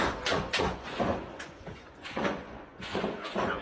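Gunshots in an irregular string, about three in the first second and then sparser single shots, each with a short echo.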